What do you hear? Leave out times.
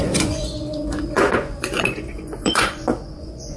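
Parts of a Bialetti Alpina moka pot clinking and knocking as the funnel filter basket is handled and set into the pot's water chamber. The sound is an irregular string of short, sharp metal clinks.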